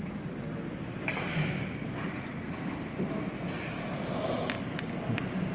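Ice rink sounds during a hockey game: a steady scraping hiss of skate blades on the ice. There is a sharp knock about a second in and two sharp clacks near the end, from sticks and the puck.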